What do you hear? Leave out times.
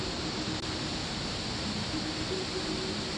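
Waterfall pouring onto rocks and into a pool, close by: a steady, loud rush of falling water.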